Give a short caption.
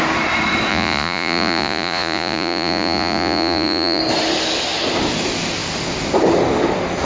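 Alstom NS-16 rubber-tyred metro train running and growing louder, with an electric motor whine that rises in pitch.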